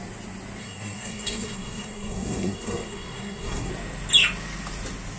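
Budgerigars chirping softly, with one loud, sharp call falling in pitch about four seconds in, over a low steady hum.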